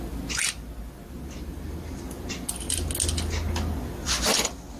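Small metal clicks and ticks of a gas brush cutter's carburetor being taken apart by hand with a small tool: a sharp click under a second in, a cluster of light ticks around three seconds, and a louder scraping clatter near the end.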